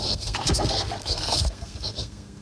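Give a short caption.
Irregular scuffing, rustling and sharp knocks of handling on a plastic kayak as a speckled trout is landed and lifted from the water, over a low rumble of wind or movement on the microphone.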